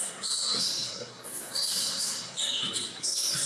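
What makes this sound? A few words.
basketball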